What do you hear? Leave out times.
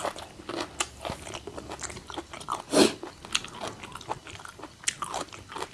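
Close-up chewing and crunching of mouthfuls of spicy instant-noodle seafood salad, the noodles eaten unsoaked and crunchy, with many small crunches throughout.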